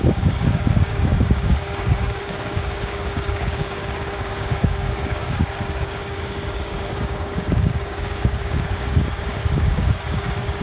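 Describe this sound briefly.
Hydraulic power pack engine running steadily at idle, a constant hum with a held tone, with a few sharp knocks along the way.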